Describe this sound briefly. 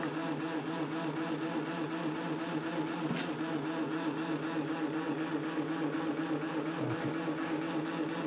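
Homemade magnet-and-air-core-coil generator running, its rotor turning at around 1000 rpm: a steady, even mechanical hum and whir.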